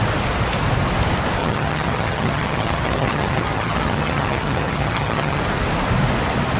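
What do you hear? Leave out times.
Steady rain: an even hiss with light patter, and a couple of soft low thumps.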